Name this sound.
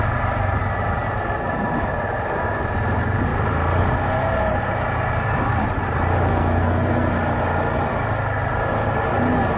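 ATV engine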